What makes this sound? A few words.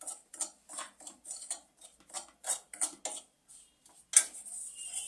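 spoon stirring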